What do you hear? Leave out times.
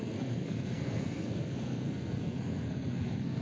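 Heavy freight train of open wagons rolling past, a steady low rumble of wheels on rails.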